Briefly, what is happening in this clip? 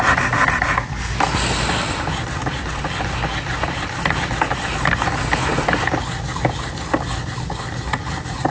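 Ceramic stone on a Work Sharp Precision Adjust guide rod, wet with soapy water, scraping back and forth along a clamped knife edge.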